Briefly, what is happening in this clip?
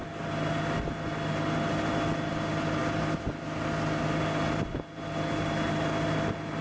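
A small motorboat's engine running at a steady pitch as the boat cruises, with wind rushing over the microphone.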